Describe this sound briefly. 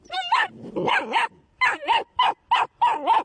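A puppy yipping.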